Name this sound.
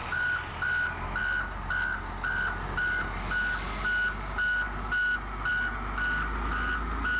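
motor grader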